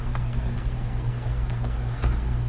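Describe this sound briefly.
Computer keyboard being typed on.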